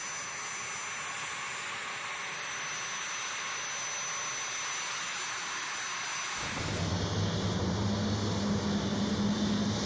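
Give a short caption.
A-10 Thunderbolt II's turbofan jet engines running on the flight line.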